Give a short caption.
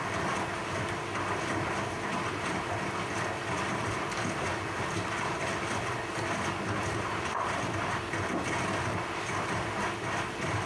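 Zanussi ZWF844B3PW front-loading washing machine tumbling a wet load of towels: water sloshing and soft, irregular thumps as the load drops in the turning drum, over a faint steady hum.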